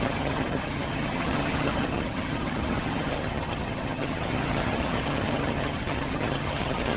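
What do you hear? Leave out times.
Motorcycle engine running steadily at road speed, heard from on the bike, under heavy wind noise on the microphone.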